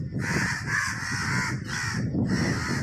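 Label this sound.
crow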